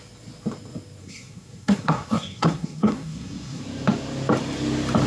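Light knocks and clicks of a drinking glass of juice being handled against an electric juicer and the counter, a quick run of them about one and a half seconds in and a few more spaced taps later.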